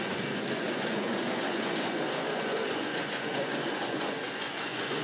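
Tri-ang 00 scale model tank locomotive running on the track: a steady motor and wheel rumble with irregular sharp clicks as the wheels pass over rail joints and points.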